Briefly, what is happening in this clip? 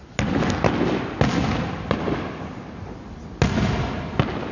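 Aerial fireworks bursting: a string of sharp bangs, about seven in all, each trailing off in a rumbling echo.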